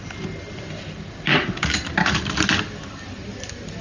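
One sharp click about one and a half seconds in, then about a second of lighter, irregular clicks and rattles: plastic drawing supplies being handled.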